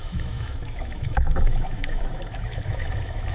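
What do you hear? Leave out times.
A diver breathing underwater, heard through a camera housing.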